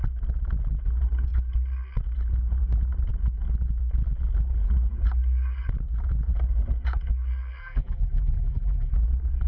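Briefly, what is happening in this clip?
Wind buffeting a helmet or chest camera's microphone on a fast downhill mountain-bike run: a loud, steady low rumble.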